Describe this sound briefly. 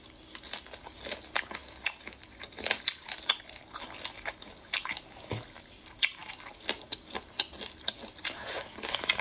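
Close-miked eating of marinated chicken feet with Sichuan peppercorns: a dense run of biting, crunching and wet chewing clicks, with a plastic bag of sauce crinkling as it is handled.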